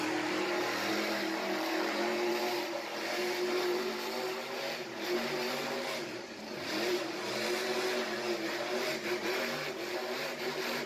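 War Wizard monster truck engine revving hard, its pitch rising and falling repeatedly as the throttle is worked, with a brief dip about six and a half seconds in.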